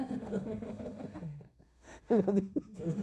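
A man laughing, with a short pause about one and a half seconds in before a louder burst of laughter.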